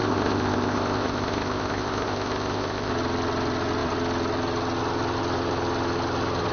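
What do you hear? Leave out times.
Briggs & Stratton 550 Series 158cc single-cylinder lawn mower engine running steadily, warming up just after being started.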